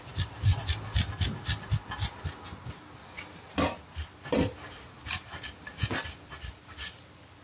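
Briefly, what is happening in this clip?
A block of parmesan grated on a fine rasp zester: a quick, uneven run of light scraping strokes.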